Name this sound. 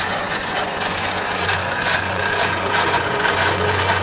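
pipe threader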